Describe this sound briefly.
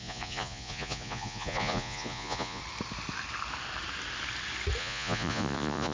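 Ginger ale poured from a can into a glass of ice.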